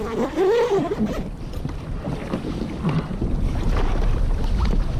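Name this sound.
wind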